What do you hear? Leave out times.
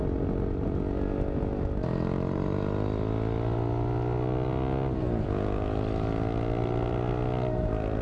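Yamaha R15 V3 single-cylinder engine heard from the rider's seat, climbing in pitch as it accelerates.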